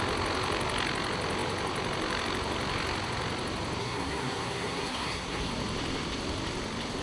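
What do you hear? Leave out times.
Military helicopter turbine engines running on a flight line.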